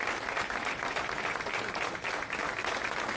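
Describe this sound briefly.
An audience applauding: dense clapping that breaks out all at once and keeps going steadily.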